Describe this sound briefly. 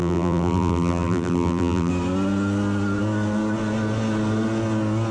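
Small two-stroke moped engine running hard, heard from on board. Its revs drop away and climb again several times as the rider backs off and opens the throttle through the turns.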